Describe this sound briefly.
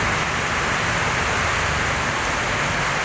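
Heavy tropical downpour falling steadily on wet pavement and roofs, a dense unbroken hiss of rain.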